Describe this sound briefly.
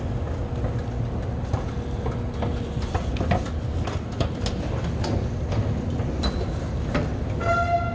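Subway station ambience.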